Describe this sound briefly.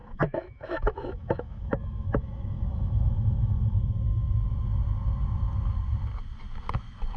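Jet boat underway on a river: low engine rumble with rushing water and wind.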